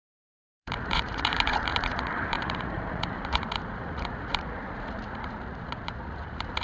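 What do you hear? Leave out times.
Electric bike in motion heard through a cheap action camera's built-in microphone: a steady rumble of wind and tyre noise with many sharp clicks and rattles.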